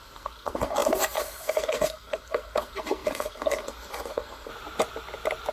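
Fingers gripping and turning a small cardboard model box, making a faint run of soft scrapes and taps that is busiest about half a second in, then thins out.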